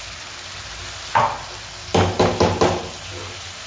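Steel spoon stirring boiled potatoes through frying masala in a non-stick pan, over a steady sizzle of oil. The spoon knocks against the pan once about a second in, then several times in quick succession around the middle.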